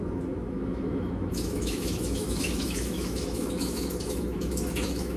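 Kitchen tap water starting to run about one and a half seconds in, pouring and splashing steadily into the sink over a steady low hum.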